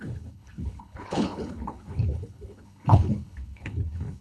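Small waves lapping and slapping against the hull of a drifting boat in irregular splashes, the strongest about one and a half seconds in and again about three seconds in.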